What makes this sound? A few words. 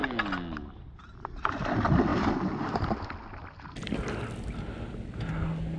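water splash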